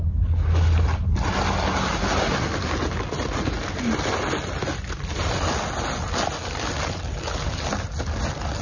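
White tissue paper being handled and unfolded, crinkling and rustling continuously, beginning about one and a half seconds in.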